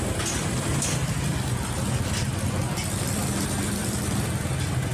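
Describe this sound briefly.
Steady low hum of small engines as motorbikes ride on and off a small river ferry, with a few short knocks and faint voices in the background.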